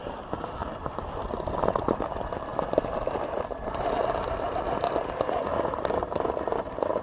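Electric drivetrain of a Traxxas TRX-4 Sport RC crawler whining under load as it climbs a steep dirt bank, the whine strongest in the second half, with tyres crunching and clicking over dirt, twigs and bark.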